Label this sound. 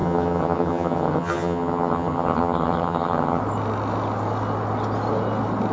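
helicopter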